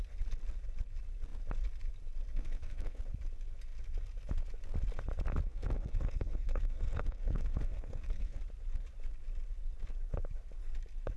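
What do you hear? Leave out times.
Bicycle rattling along a rough concrete path, its frame and wire front basket clattering in quick, irregular knocks over a steady low rumble.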